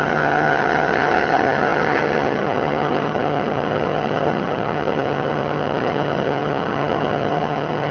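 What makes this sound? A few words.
train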